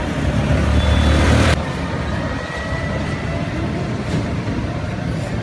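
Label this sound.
street traffic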